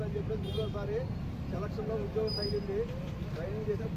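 A voice speaking over a loud, steady low rumble of traffic-like noise.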